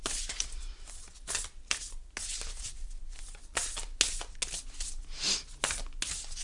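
Oracle card deck being shuffled by hand: a quick, irregular run of papery swishes and flicks as the cards slide against each other.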